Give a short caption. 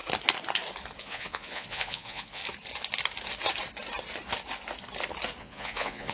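Packaging crinkling and rustling as it is handled.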